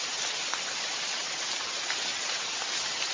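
Steady rain: an even hiss of falling rain with scattered single drop ticks.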